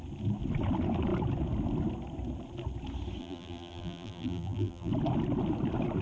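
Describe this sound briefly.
Scuba diver's regulator heard underwater.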